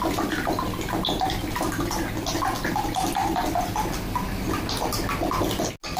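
Water poured from a plastic bottle into a shallow plastic tub already holding water: a faint, steady trickling and splashing, briefly cut off about five and a half seconds in.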